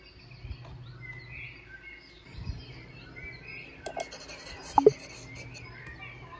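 Birds chirping in the background over a faint low hum, with a couple of sharp clicks about four and five seconds in.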